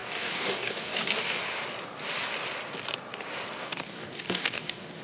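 Crinkling and rustling of an inflatable sleeping pad and the tent's Dyneema floor fabric as a hand presses and shifts them, with a brief knock about four seconds in.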